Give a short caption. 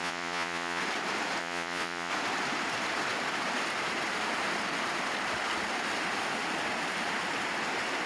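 Shallow river water running steadily over a riffle, an even rushing noise that does not change.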